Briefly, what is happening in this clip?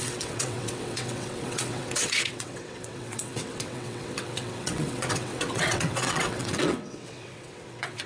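Scattered metallic clinks and clatters of long steel tongs and parts being handled at an open electric heat-treat furnace, over a steady low hum.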